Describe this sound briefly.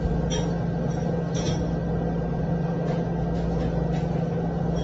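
Room tone: a steady low hum with a faint high tone above it, and a few faint, light clicks scattered through.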